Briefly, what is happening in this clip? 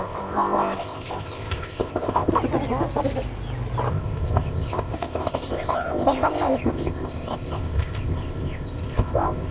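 A flock of backyard hens and roosters clucking on and off, in repeated short calls, with a few higher chirps mixed in.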